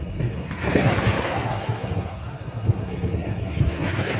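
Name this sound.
background ambience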